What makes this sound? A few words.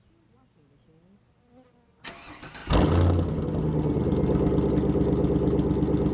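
car exhaust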